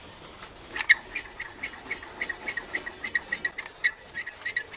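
Slot car with a front motor and drive shafts running laps on the track, giving a faint run of short squeaky chirps, about four a second, that starts about a second in.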